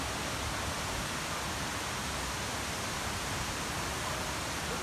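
Steady rushing hiss of a large multi-tiered waterfall, water cascading over rock tiers into pools.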